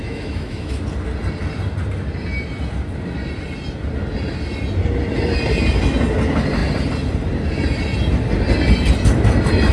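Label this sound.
train horn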